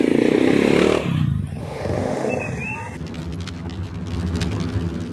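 Street-market noise with a motorcycle engine, loudest for the first second or so. About three seconds in it cuts to the outro's sound, a steady low hum with scattered sharp clicks.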